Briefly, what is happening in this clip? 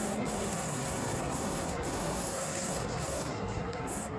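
Aerosol spray-paint can hissing in repeated strokes, the hiss cutting off briefly many times between strokes, over a steady low rumble.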